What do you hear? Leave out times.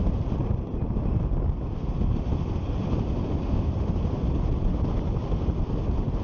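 Rushing airflow from paraglider flight buffeting an action camera's microphone: loud, steady wind noise, heaviest in the low end.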